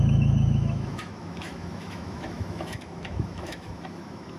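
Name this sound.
machine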